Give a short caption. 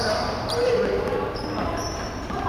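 Basketball bouncing on a wooden gym floor: sharp thuds at irregular intervals.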